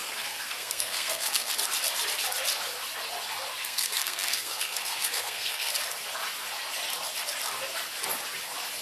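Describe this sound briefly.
Sandpaper scraping the tip of a hard golden shower tree seed by hand, a steady scratchy hiss: the seed coat is being scarified to break its dormancy.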